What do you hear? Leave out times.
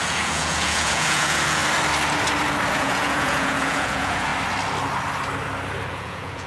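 Airbus A320 jet engines and the rush of air as the airliner rolls out along the runway after touchdown.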